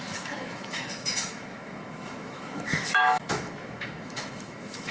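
Metal cutlery clinking against dishes: a few light taps, then one sharp clink about three seconds in that rings briefly.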